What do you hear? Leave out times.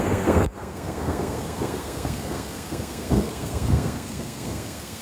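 Heavy thunderstorm rain pouring steadily, with two loud rumbling bursts.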